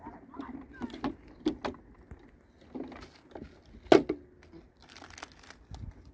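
Light clinks and knocks from a playground swing's chains and plastic bucket seat as a child climbs in and pulls the harness down. One sharp, loud knock comes about four seconds in.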